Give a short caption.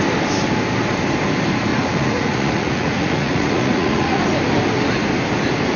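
Steady cabin noise inside a Boeing 787-8 Dreamliner on approach: an even rush of engine and airflow noise, with a faint steady hum under it.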